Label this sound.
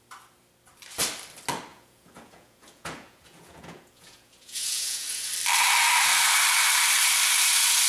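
pouring BBs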